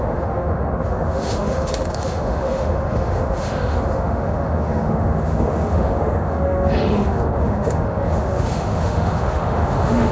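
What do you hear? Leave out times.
Steady low outdoor background noise with a faint steady hum and scattered light clicks.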